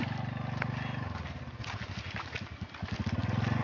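A small engine running nearby with a steady low drone. About a second in it falls to slower, separate putts and grows fainter, then picks up again near the end.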